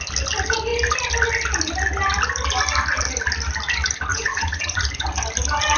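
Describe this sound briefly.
Small homemade fountain running: thin streams of pumped water falling from a PVC pipe into a plastic tub of pebbles, a faint, steady splashing and trickling. A steady low hum sits underneath.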